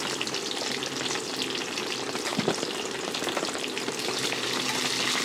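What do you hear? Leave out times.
Pork belly sizzling in its own fat on a steel griddle, with tongs turning and stirring the pieces.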